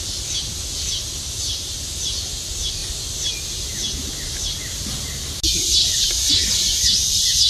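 High-pitched outdoor chorus of chirping wildlife, with a short call repeating about twice a second. The chorus gets suddenly louder and denser about five and a half seconds in.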